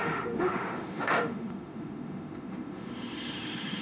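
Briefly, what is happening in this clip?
SCORBOT-ER4u robot arm's electric joint motors whining in several spells as the arm moves, over a faint steady hum.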